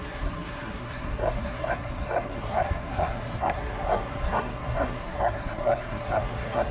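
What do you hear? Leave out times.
Moped riding along at speed, its engine and the wind making a steady rush.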